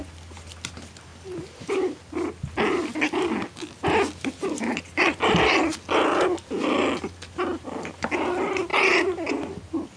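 Four-week-old Maltese × Shih Tzu cross puppies growling in play, a string of short, irregular little growls.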